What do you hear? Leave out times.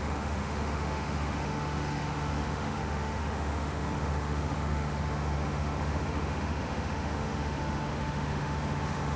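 Steady low drone of diesel train locomotives running at a standstill, with a constant engine hum and an even rushing noise over it.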